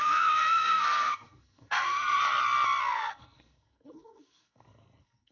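A pug screaming in protest while its nails are clipped: two long, high-pitched cries of about a second and a half each, followed by only faint short sounds.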